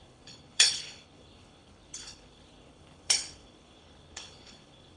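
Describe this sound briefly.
Metal spoon clinking and scraping against ceramic plates and a food mold as diced melon and zucchini are spooned in and pressed down: scattered sharp taps.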